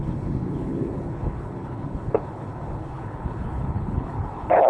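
Distant Royal Navy AgustaWestland Wildcat HMA2 helicopter in display flight: a steady low rumble of rotor and engines. There is a single click about two seconds in and a short loud burst near the end.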